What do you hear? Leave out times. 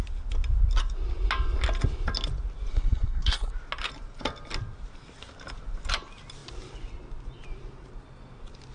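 Irregular metallic clinks and clicks of a socket and lug nuts being handled at a car wheel, some ringing briefly, with a low rumble at times.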